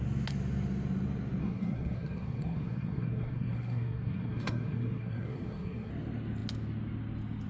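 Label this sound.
engine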